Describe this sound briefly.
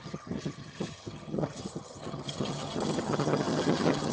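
Radio-controlled model airplane's engine and propeller droning as it flies past.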